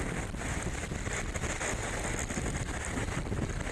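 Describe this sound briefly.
Wind buffeting the microphone, a steady low rumble, over small surf washing up a sand beach.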